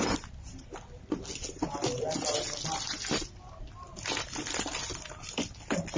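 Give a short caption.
Plastic packaging torn and crumpled by hand.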